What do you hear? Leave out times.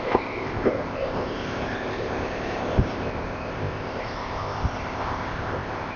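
Street traffic: a steady rumble of road vehicles.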